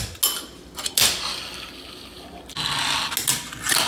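Fingerboard clacking on a granite countertop: sharp pops and landings of the small board, the loudest about a second in, then a short rolling scrape of its wheels and a few more quick clacks near the end.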